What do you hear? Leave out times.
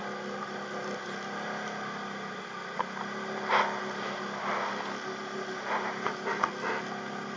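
ATV engine running steadily at a fairly even pitch, with a quad stuck in a water-filled mud hole and scattered sharp knocks.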